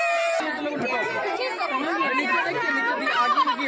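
Many people talking over one another in a close crowd, with an abrupt change in the sound about half a second in.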